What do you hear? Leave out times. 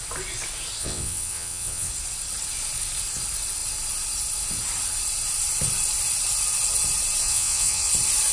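A soft hiss like running water, slowly swelling louder.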